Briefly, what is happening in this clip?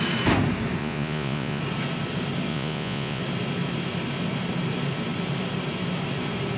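Monforts RNC 500 CNC lathe running: a steady low machine hum.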